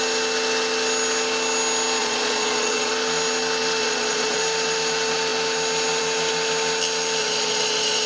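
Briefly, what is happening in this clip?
Electric tile saw running steadily with a motor whine as a small piece of petrified wood is pressed against the blade. A harsher grinding swells and fades several times as the stone is fed into the cut.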